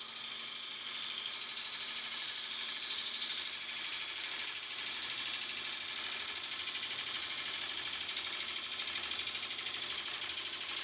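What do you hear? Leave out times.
Lathe running at a little over 700 RPM.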